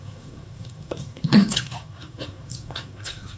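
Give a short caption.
Close-up mouth sounds of chewing rice and fried fish eaten by hand, broken by irregular sharp, crisp crunches, a few much louder than the rest.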